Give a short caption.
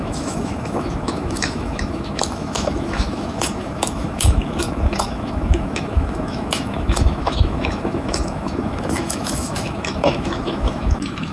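Close-up chewing and crunching of Indian sweets, among them a dry-fruit laddu with cashews: many sharp crunches and clicks over a steady low hiss.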